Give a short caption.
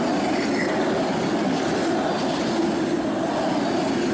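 Autorack freight cars rolling past at close range: a steady, loud rolling rumble of steel wheels on rail, with no breaks in it.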